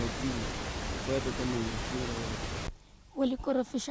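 Low, quiet speech under a loud, steady hiss on the recording; the hiss cuts off abruptly about three seconds in, and a woman then speaks on a clean recording.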